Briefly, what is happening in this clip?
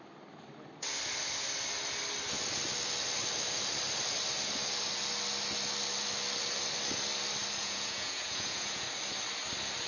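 Corded electric drill boring into a brick wall.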